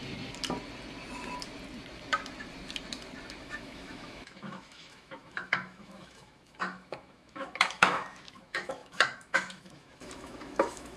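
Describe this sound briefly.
Wooden spatulas scraping and knocking against the inside of a stainless-steel cooker pot, working loose scorched rice (nurungji) stuck to the bottom.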